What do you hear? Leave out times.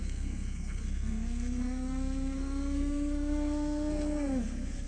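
Dubbed creature calls for a toy dinosaur.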